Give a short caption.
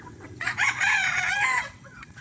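A large flock of chickens, mostly roosters, clucking steadily as they feed at a trough.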